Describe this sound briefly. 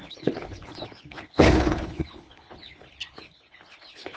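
Hens clucking with many small chicks peeping in short high chirps.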